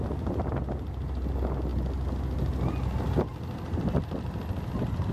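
Low, steady drone of a boat engine on the river, with wind buffeting the microphone in irregular gusts. The sound changes abruptly about three seconds in, and the drone is weaker after that.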